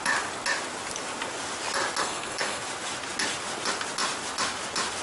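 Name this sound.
hex driver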